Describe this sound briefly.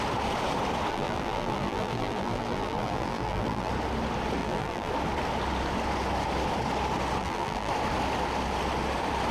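Steady wind and water noise from the harbour under a faint low hum.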